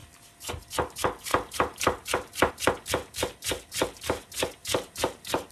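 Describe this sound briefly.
Kitchen knife slicing Chinese cabbage into strips on a cutting board.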